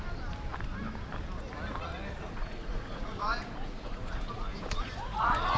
Ziegelwiese Park, Halle (Saale), Germania - WLD2020, World Listening Day 2020, in Halle, double path synchronized recording:A
Halle_World_Listening_Day_200718
WLD2020, World Listening Day 2020, in Halle, double path synchronized recording
In Halle Ziegelwiese Park, Saturday, July 18, 2020, starting at 7:48 p.m., ending at 8:27 p.m., recording duration 39’18”
Halle two synchronized recordings, starting and arriving same places with two different paths.
This is file and path A: